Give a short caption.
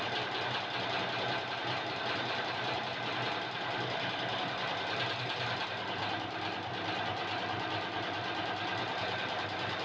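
Single-head computerized embroidery machine running steadily, stitching a design into fabric with a fast, even run of needle strokes.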